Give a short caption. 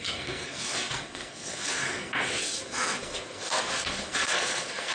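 A sheet of origami paper being folded and creased by hand: irregular rustling and crinkling, with sharper swipes as fingers press along the folds.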